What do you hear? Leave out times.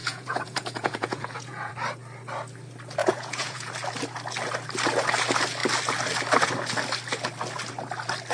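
A dog pawing and dunking its head in a plastic tub of water: repeated irregular splashes and sloshing over the steady trickle of a garden hose running into the tub.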